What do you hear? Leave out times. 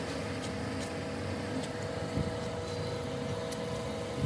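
Workshop machine running with a steady hum, with a few light metallic clinks.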